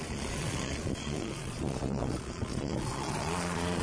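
Car engines running in slow, jammed traffic: a steady low engine hum, with a brief knock about a second in.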